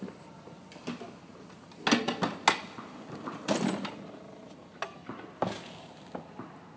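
Tennis ball bounced on the court and handled before a serve: sharp knocks, three in quick succession about two seconds in, then a heavier one and a few single knocks spaced out.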